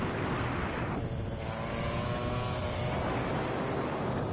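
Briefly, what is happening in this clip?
Air-cooled 70 cc Polini minimotard engine running hard on track. Its pitch climbs in several long rises under throttle and falls back between them as the rider shifts or eases off for the corners.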